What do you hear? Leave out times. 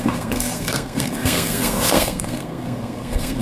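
Boxes and packaging being handled during an unboxing: a few separate taps, scrapes and rustles over a low steady hiss.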